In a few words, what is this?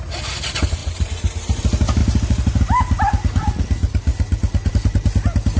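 motorcycle engine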